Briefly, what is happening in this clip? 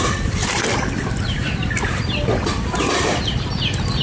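Chickens calling with many short, high, falling cheeps. Two brief splashes come as leaf-wrapped rice cakes are dropped into a pot of water, over a steady low rumble.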